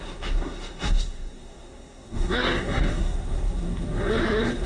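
A person breathing hard and gasping in fright. Soft breaths come first, then two louder breaths in the second half, with low thuds underneath.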